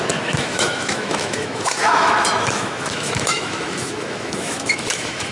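Badminton rally: sharp cracks of rackets striking the shuttlecock every second or so, mixed with players' footfalls on the court, over the hum of a large indoor hall.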